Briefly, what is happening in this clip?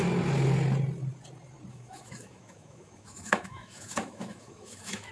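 Chef's knife slicing through tomatoes onto a plastic cutting board.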